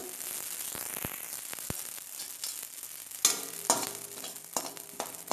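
Amaranth (chaulai) seeds dry-roasting and popping in a hot steel kadhai, a steady crackle of small pops with a spatula scraping through them and a few sharper pops from about three and a half seconds in. The crackle shows the seeds are still puffing: roasting is done when it stops.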